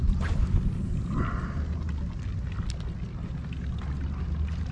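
Water sloshing and gurgling against a small fishing boat's hull over a steady low rumble, with a few light clicks.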